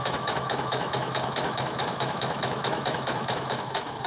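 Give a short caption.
Brother sewing machine fitted with a walking foot, stitching a towel hem at a steady speed.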